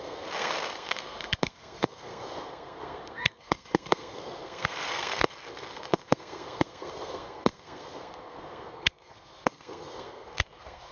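Aerial fireworks shells bursting in a rapid, irregular series of sharp bangs.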